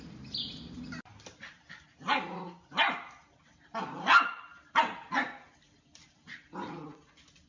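Golden retriever puppy barking in a run of short, high yips, about seven barks over some five seconds, the loudest in the middle.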